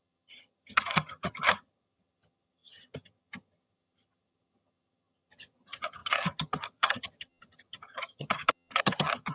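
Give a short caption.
Typing on a computer keyboard: quick runs of key clicks separated by short pauses.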